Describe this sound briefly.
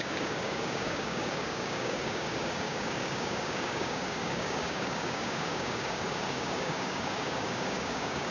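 Stream water running steadily over rocks, an even wash of noise without breaks.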